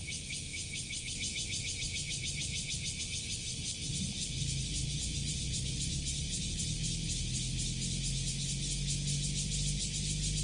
545台灣南投縣埔里鎮暨南大學, NCNU Puli, Taiwan - Cicadas chirping
Cicadas sounds at the campus of National Chi Nan University.
Device: Zoom H2n
Puli Township, Nantou County, Taiwan, September 2015